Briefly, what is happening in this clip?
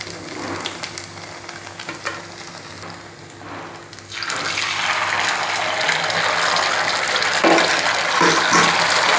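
Malpua batter ladled into hot ghee in a frying pan.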